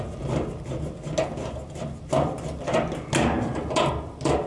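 A few sharp metal clicks and knocks, mostly in the second half, from the wires of a range power cord being fitted and fastened onto the screw terminals of an electric stove's terminal block.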